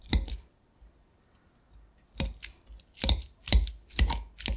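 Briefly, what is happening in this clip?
Wire potato masher mashing peeled hard-boiled eggs in a glass bowl.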